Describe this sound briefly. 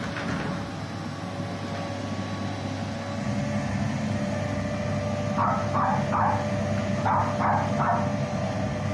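Vacuum cleaner running steadily with a held whine.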